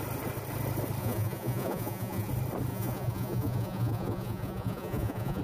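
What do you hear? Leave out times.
Motorcycle engine running steadily while riding, with wind rushing over the microphone.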